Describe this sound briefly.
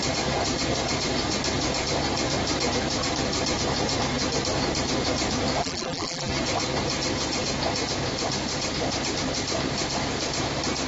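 A small motor humming steadily, with a fast, even ticking over the hum.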